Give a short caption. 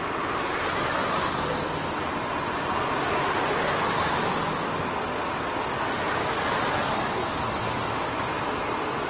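City street traffic noise: a steady hiss of passing cars that swells and eases a few times.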